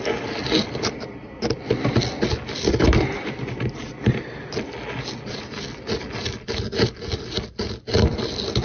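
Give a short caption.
Small hand digging tool scraping and picking at a gem dig-kit block, in uneven short strokes.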